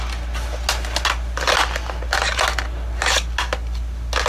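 A BB pistol and its plastic holster being handled, with the pistol being fitted into the holster: a string of irregular sharp clicks and knocks of plastic on plastic.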